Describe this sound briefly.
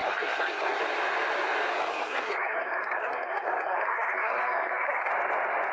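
Static hiss from an Icom IC-7000 receiver in upper-sideband mode being tuned down through the 27 MHz CB band.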